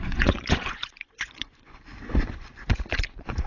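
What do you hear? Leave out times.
Water sloshing and gurgling around a camera held at the waterline beside a boat hull, moving in and out of the water.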